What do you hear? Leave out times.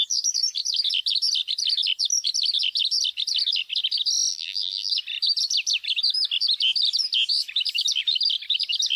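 Male Eurasian skylark singing in flight: a continuous, rapid stream of high warbling and trilling notes that runs on without a pause.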